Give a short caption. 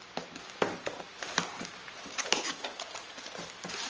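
A small cardboard box opened by hand: tape peeled off and cardboard flaps scraping and tapping in irregular clicks.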